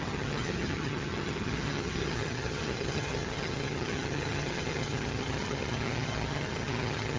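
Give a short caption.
Sprint car's V8 engine running steadily at low speed, heard up close from on board the car.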